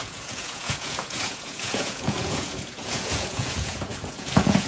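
Plastic packaging and cardboard rustling and crinkling as hands dig through a box, with scattered soft knocks and a louder knock near the end.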